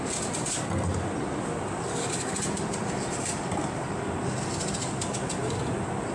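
Soft rustling and small clicks from hands and sleeve moving close to the microphone, in several short clusters, with a soft knock about half a second in, over a steady hiss.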